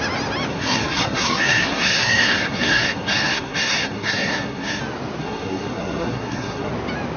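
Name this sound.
gull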